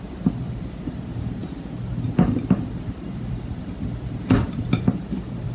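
A few light, sharp knocks and taps of a bowl being handled and shifted on a hard tabletop while raw fish slices are arranged in it, the two loudest about two and four seconds in, over a faint steady hum.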